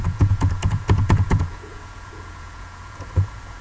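Computer keyboard typing: a quick run of keystrokes over the first second and a half, then a single keystroke near the end.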